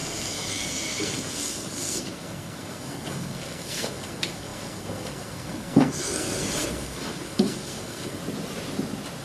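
Chalk held in a large blackboard compass scraping across a chalkboard as circle arcs are drawn, in two strokes, one at the start and one about five and a half seconds in. A few sharp knocks come as the compass is set against the board.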